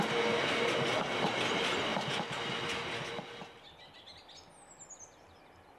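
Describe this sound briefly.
Passenger coaches of a charter train rolling past with wheel clatter.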